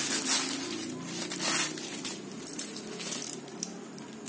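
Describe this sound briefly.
Plastic packaging crinkling and rustling as it is handled: a clear plastic bag is pulled open and black plastic wrap is unwound from a boxed-up concrete hole saw bit by hand, with irregular crackles throughout.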